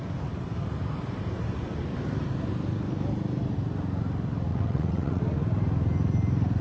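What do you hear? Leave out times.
Motorbike and scooter traffic.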